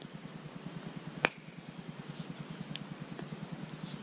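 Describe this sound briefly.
Campfire crackling.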